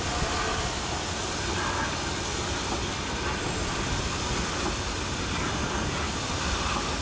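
Water jet from a hose nozzle spraying onto the metal tubes and top plate of a honeycomb electrostatic-precipitator electric-field module: a steady hiss of spray and spattering water.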